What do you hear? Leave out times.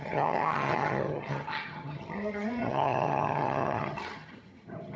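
Two wolfdogs play-fighting.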